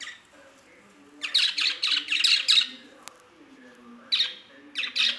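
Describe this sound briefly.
Pet budgerigars chattering in bursts of sharp squawks and chirps, three bursts.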